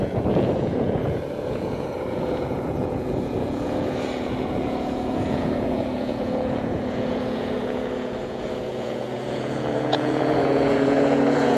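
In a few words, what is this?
aircraft engine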